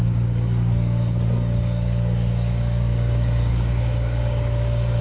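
A machine running with a steady, loud low hum that does not change.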